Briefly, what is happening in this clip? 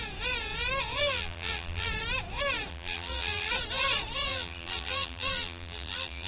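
King penguins calling across a colony.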